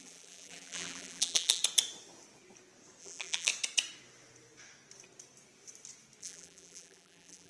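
A Chihuahua puppy's claws clicking and scrabbling on a hard floor in two quick runs of about five clicks each, one about one and a half seconds in and one about three and a half seconds in. The scrambling steps are those of a puppy that cannot keep its footing, from the neurological stage of canine distemper.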